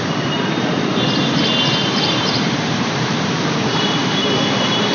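Steady background noise with no speech. Faint high thin tones come in twice, about a second in and again near the end.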